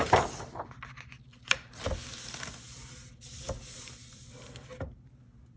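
Hands laying a sheet of paper onto a wet sheet in a parchment-lined pan and rubbing it flat: paper and parchment rustling with a few sharp crinkles, then a steady rubbing swish that stops near the end.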